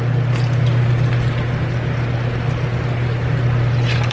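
A steady low hum, under liquor being poured from a glass bottle onto seasoned raw chicken in a plastic bowl.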